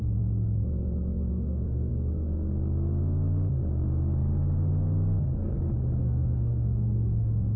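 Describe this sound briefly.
Yamaha MT-07's 689 cc parallel-twin engine under way.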